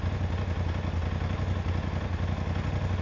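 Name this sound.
UTV engine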